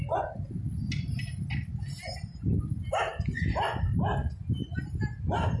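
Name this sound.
dog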